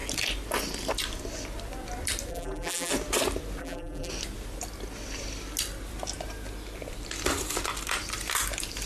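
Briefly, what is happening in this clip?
Close-miked eating by hand: wet chewing and lip smacking with many short, sharp clicks as rice, curry and fish head are eaten.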